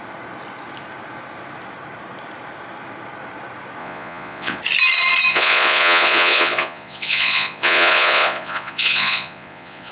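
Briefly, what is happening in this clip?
Kitchen clatter of ice and glassware: several loud rattling clatters.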